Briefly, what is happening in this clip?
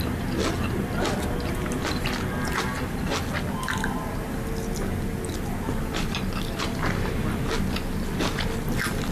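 Close-miked eating of pan-fried noodles and stir-fried vegetables: chewing and crunching bites with many short, sharp mouth clicks, over a steady low hum.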